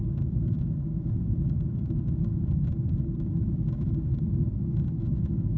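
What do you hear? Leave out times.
Cabin noise of a Boeing 777-300ER in flight: the steady low rumble of its GE90-115B engines and the airflow, heard from a window seat inside the passenger cabin, with a steady hum running under it.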